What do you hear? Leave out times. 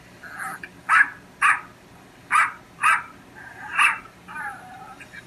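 A dog barking repeatedly: about eleven short barks at uneven intervals, with a few longer whining calls between some of them.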